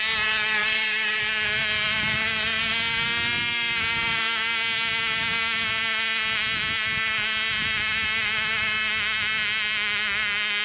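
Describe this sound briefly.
Fox .36X model glow engine on a model airplane running at high speed with a steady buzzing whine.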